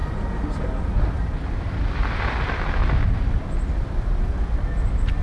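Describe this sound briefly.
Outdoor ambience beside a road: a steady low rumble of traffic.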